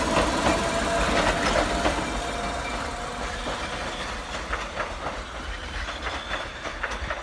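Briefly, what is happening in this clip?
Konan Railway Series 7000 electric train, ex-Tokyu 7000, pulling away from the station.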